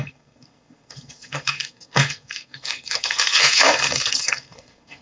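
Hands handling 2016-17 Upper Deck SP Authentic hockey cards and packs: scattered clicks and taps of cards, then about a second and a half of dense crackling rustle as the cards are riffled through.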